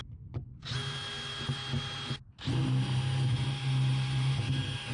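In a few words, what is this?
power drill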